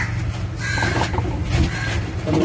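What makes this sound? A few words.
crow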